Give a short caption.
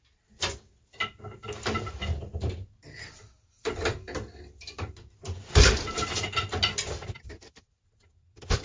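Wooden knocks and rattling of a multi-shaft loom being woven on: the beater is pulled against the cloth and the shafts and treadles clunk as the shed changes.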